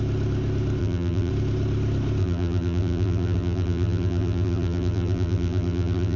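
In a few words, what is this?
car exhaust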